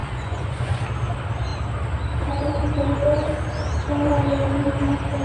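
Outdoor ambience of faint, high, short bird chirps over a steady low rumble. From about two and a half seconds in, a steady low hum-like tone joins, breaking off briefly near the middle.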